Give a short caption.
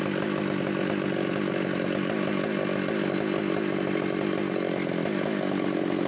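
Pioneer 655 chainsaw's 6-cubic-inch two-stroke engine running at a steady speed.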